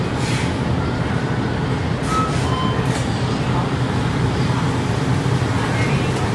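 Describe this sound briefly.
Steady convenience-store room noise: a continuous low hum, such as from refrigerated display cases, with a faint murmur of voices and a few brief faint tones.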